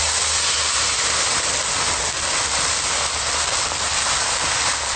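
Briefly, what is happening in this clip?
A whole bream sizzling in hot oil in a wok over a wood fire.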